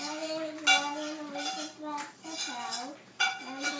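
Dishes and cutlery clinking and clattering several times, with sharp ringing strikes at the start, about a second in and near the end. Under them a child's high voice holds long sung notes.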